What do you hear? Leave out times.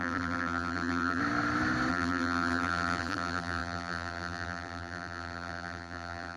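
Kawasaki 450 four-stroke single-cylinder dirt bike engine under way.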